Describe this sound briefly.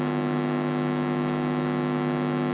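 Steady low electrical mains hum with a buzzy row of overtones, unchanging: interference picked up by the recording setup while nothing else is heard.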